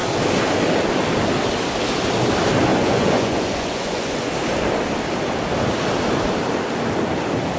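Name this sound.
ocean waves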